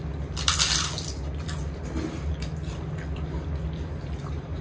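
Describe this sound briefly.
People eating at a table: scattered small clicks and smacks of chewing and of utensils on dishes, over a steady low hum.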